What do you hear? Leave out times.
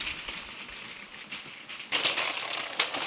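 Footsteps crunching through dry leaf litter and twigs, with many sharp cracks and clicks.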